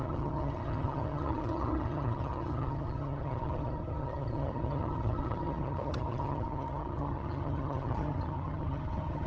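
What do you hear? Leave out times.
Rad electric bike's hub motor whining steadily at cruising speed, several even tones held throughout, over a low rumble of wind on the microphone.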